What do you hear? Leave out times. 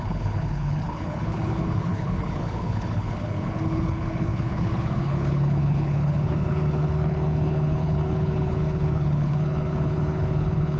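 Caterpillar IT28 wheel loader's diesel engine heard from inside the cab.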